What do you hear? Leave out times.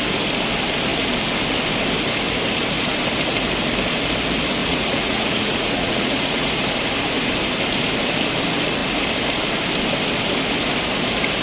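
Water from a garden fountain falling and splashing in a steady, unbroken rush.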